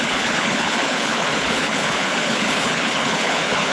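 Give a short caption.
Steady rushing of a woodland waterfall and its rocky creek cascade.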